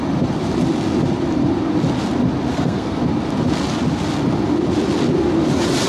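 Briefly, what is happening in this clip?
Hurricane Ian's wind and rain pounding a vehicle driving through the storm: a heavy steady rumble with hissing gusts that surge and fade.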